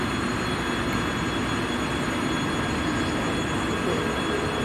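2TE116U twin-section diesel locomotive approaching with a freight train, its diesel engines droning steadily and growing slightly louder toward the end.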